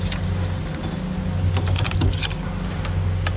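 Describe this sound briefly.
A small engine hums steadily, with scattered knocks and clatters of gear being handled on a boat deck.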